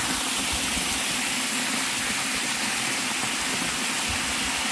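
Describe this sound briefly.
A small waterfall makes a steady rush as thin streams of water cascade over rock ledges.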